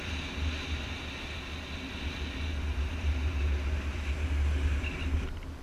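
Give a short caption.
Wind rushing over a paraglider pilot's camera microphone in flight.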